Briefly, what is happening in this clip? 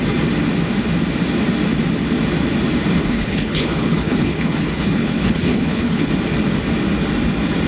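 Cabin noise of a Boeing 737-400 taxiing, heard from a window seat over the wing: its CFM56-3C1 turbofan engines give a steady low rumble with a thin, even whine on top.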